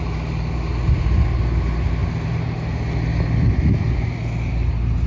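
A steady low engine hum, with a few brief low rumbles over it.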